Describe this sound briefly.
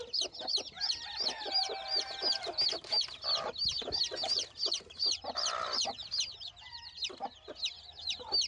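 Newly hatched chicks peeping continuously, a rapid run of short high chirps.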